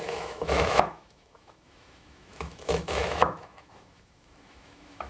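A kitchen knife slicing through an onion on a wooden cutting board: two crunchy cuts, each ending in a sharp knock of the blade on the board, then a light tap near the end.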